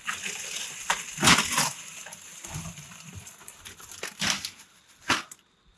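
Dry leaves and brush rustling and crunching as they are handled, with a few sharp snaps, then near silence near the end.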